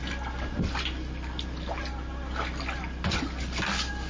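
Water splashing and dripping at a hole in the ice as a fish is pulled up through it. There are sharp splashes about a second in, and two more near the end.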